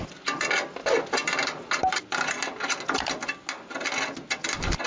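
Small crescent wrench working the brass compression fitting on a humidifier's water solenoid valve: scattered light metal clicks and clinks as it is tightened, the sharpest about two seconds in.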